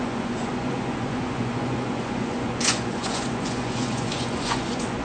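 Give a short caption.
Knife cutting raw chicken on a plastic cutting board, with gloved hands moving the pieces: soft wet handling sounds and a few light taps.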